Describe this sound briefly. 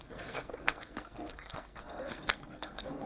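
Close-miked chewing and eating sounds of a person eating from a bowl with chopsticks: irregular small clicks and mouth noises.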